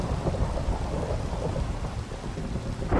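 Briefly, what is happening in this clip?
Steady rain with rolling thunder.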